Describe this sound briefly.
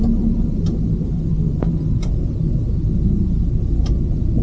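Car driving through city streets: a steady low rumble of engine and road.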